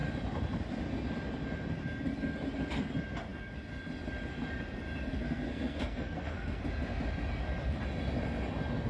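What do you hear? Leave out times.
Freight train's cars rolling past at speed over a level crossing: a steady wheel rumble with the clickety-clack of wheels over the rail joints. A steady high tone sits over it.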